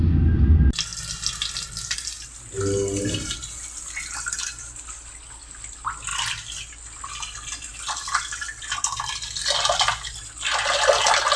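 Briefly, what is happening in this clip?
Water splashing and sloshing in a stainless steel pot as raw pork cubes are rinsed by hand, in irregular swishes and pours.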